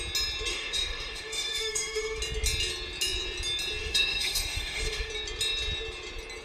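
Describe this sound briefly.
Cowbells on grazing cattle clanking and ringing together in a steady jangle.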